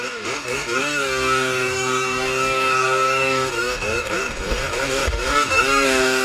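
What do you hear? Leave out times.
Honda TRX250R quad's two-stroke single-cylinder engine running at low revs.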